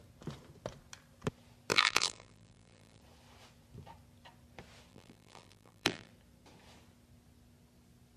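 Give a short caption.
Spatula spreading frosting over a cake and knocking against the plate: scattered soft scrapes and clicks.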